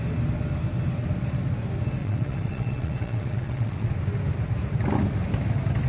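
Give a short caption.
Steady street traffic of motorcycles and cars passing by: a continuous low engine rumble from touring motorcycles, among them Harley-Davidson V-twins, mixed with car and pickup-truck engines, with a few faint sharp ticks.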